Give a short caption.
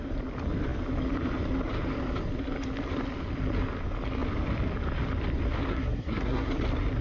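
Wind buffeting a chest-mounted action camera's microphone while a mountain bike rolls fast down a loose dirt trail, its tyres crunching over the dirt and a steady low hum running under the rush.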